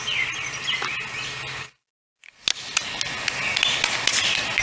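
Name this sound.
hand claps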